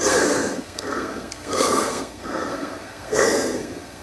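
A person breathing audibly, a steady run of soft in-and-out breaths a little under a second apart.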